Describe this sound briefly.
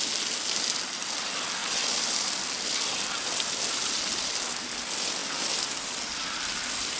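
Garden hose with a spray nozzle watering bare soil.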